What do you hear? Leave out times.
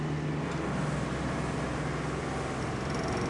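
Diesel engine of a Doosan Solar 130W-V wheeled excavator running steadily as it works its hydraulics loading sand.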